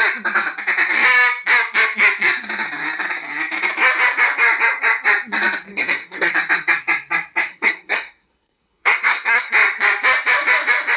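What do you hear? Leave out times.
Mallard quacking in rapid runs of short, loud quacks, broken by two brief pauses.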